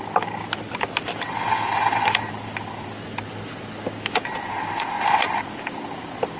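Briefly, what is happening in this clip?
Handling noise: scattered light clicks and taps.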